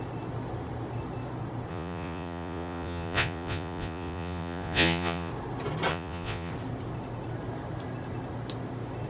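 Steady low hum of equipment in a small room, with faint high pips now and then. A few sharp clicks and knocks come about three to six seconds in, the loudest a little past halfway.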